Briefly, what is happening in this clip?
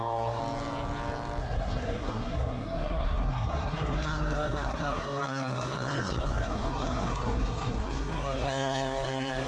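Propeller engines of radio-controlled model airplanes in flight, their note rising and falling as the planes pass.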